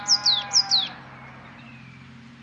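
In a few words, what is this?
bird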